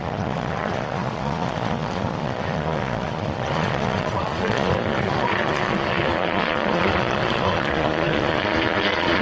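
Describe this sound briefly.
Aerobatic biplane's piston engine and propeller droning overhead during a smoke-trailing climb.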